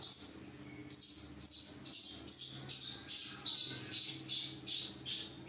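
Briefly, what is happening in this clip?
Baby macaque crying.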